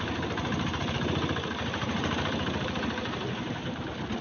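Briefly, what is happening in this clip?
Motorboat engine running steadily with a rapid, even chug.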